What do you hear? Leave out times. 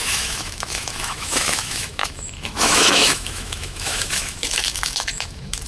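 Footsteps rustling and crackling through dry grass and undergrowth.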